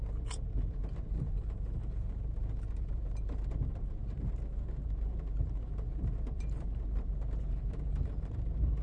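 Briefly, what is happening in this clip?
Steady low rumble of a car idling, heard inside the cabin, with a few light clicks of a spoon against a bowl.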